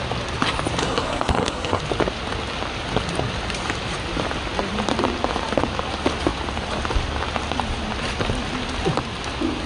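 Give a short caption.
Water drops falling on wet leaves and rocks.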